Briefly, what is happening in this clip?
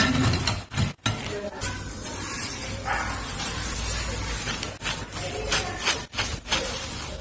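Fried croquettes tipped from a glass bowl onto a glass plate and handled with a disposable plastic-gloved hand: light clinks and knocks on glass.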